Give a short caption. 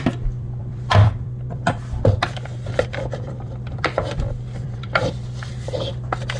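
Wooden spatula scraping and knocking a crumbly ground-nut mixture down the sides of a plastic food processor bowl, with irregular scrapes, clicks and taps against the bowl and blade.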